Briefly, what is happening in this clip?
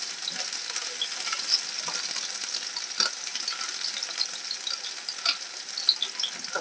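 Sliced shallots and garlic frying in oil in a nonstick pan: a steady sizzling hiss with scattered crackles and pops, plus the scrape and tap of a wooden spatula stirring them. The flame is too high.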